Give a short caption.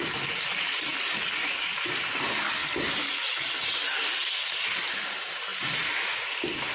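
Mutton pieces sizzling in hot oil in a nonstick wok, stirred and turned with a slotted spatula that scrapes and knocks against the pan.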